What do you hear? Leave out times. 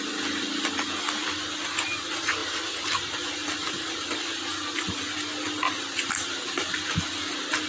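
Close-up eating sounds: chewing and lip-smacking of rice and stir-fried water spinach eaten by hand, with many short, sharp mouth clicks scattered through it. A steady low hum runs underneath.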